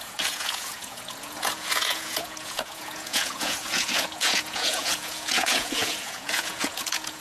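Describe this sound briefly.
Steel shovel scooping wet cement mortar and slapping and scraping it onto a river-stone wall: an uneven run of wet scrapes and sharp knocks of the blade against stone.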